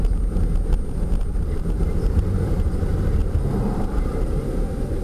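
Steady low rumble of a passenger van driving, its engine and tyre noise heard from inside the cabin.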